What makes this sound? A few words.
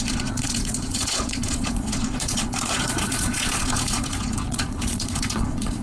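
card pack wrapper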